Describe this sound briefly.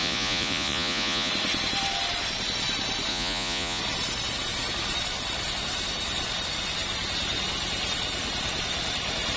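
Engine of a homemade mobile band sawmill running steadily, driving the band saw without a cut under way, with a fast even low pulsing and a steady high whine.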